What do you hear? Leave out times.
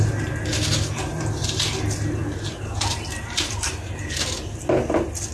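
Small kitchen knife cutting and scraping the peel and white pith off an orange by hand: faint scattered crisp clicks and scrapes.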